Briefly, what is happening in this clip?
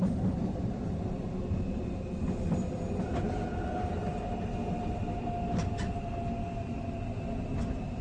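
Korail Class 3000 electric multiple unit running, heard from inside the car: steady rumble of wheels on rail with scattered clicks.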